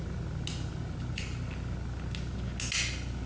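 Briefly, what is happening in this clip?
A roll of duct tape being worked open.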